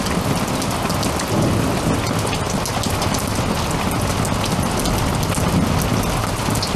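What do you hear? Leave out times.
Steady rain falling, with sharp ticks of individual drops striking close by, and low rumbles of thunder that swell a couple of times.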